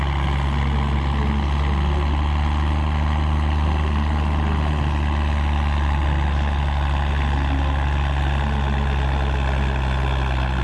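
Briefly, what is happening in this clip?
Deutz tractor's air-cooled diesel engine running hard at steady, unchanging revs under heavy load while pulling a tractor-pulling sled.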